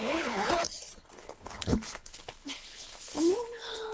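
Wordless voices: a wavering vocal exclamation in the first second, then a long drawn-out 'oh' near the end, with scattered rustling and clicks between.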